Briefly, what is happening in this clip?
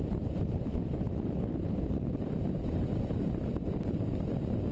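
Motorcycle riding at steady road speed: a loud, even rush of wind on the microphone over the engine and tyre noise, with no change in pace.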